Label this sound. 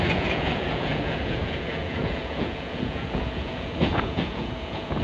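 diesel train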